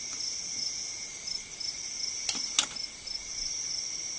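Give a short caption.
Crickets chirping steadily in a high, fast, even pulsing trill. A few sharp clicks and two louder knocks come from the ladle and metal colander against the cooking pot.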